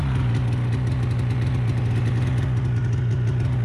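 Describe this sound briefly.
Polaris snowmobile engine running at low speed.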